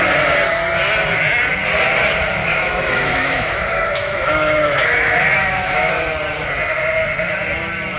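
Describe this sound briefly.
A flock of Dorset ewes and lambs bleating, many calls overlapping without a break.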